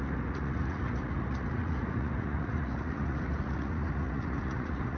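Steady rushing cabin noise of an Airbus A320 airliner in flight, with a few faint light clicks as the meal tray and its plastic wrapping are handled.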